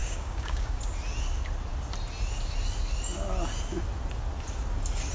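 Short bird chirps repeating about once a second over a steady low rumble, with a brief low murmur of a man's voice about three and a half seconds in.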